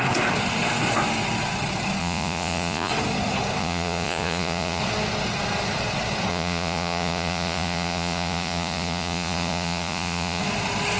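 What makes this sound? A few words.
excavator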